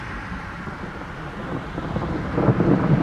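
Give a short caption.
Wind buffeting the microphone at the seashore under a thunderstorm.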